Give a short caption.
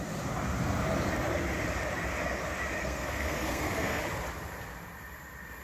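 South Western Railway class 444 Desiro electric multiple unit running through the station.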